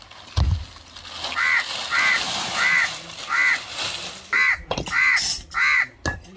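A bird calling seven times in an even series, about one call every two-thirds of a second, with a sharp thump about half a second in and softer knocks near the end.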